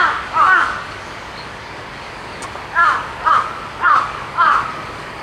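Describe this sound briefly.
Crow cawing: a run of about seven harsh caws at an even pace.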